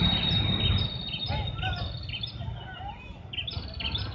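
Riverside ambience: small birds chirping again and again, over a steady high-pitched insect drone that fades out about two and a half seconds in. A low rumble underneath drops away about a second in.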